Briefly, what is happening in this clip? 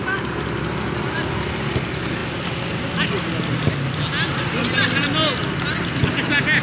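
Live sound of an outdoor football match: voices calling and shouting on and around the pitch over a steady background noise.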